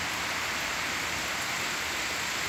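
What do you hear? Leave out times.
A steady, even hiss of outdoor background noise with no distinct sounds standing out.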